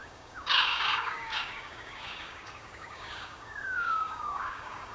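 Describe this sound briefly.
Several songbirds singing.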